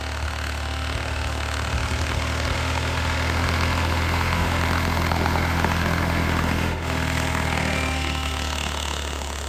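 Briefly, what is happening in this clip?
Diesel tractor engines running under load while pulling disc harrows: first a red Swaraj tractor running steadily.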